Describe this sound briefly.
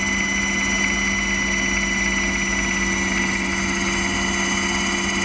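Aircraft engine heard on board in flight: a loud, steady drone with a constant low hum and a high whine.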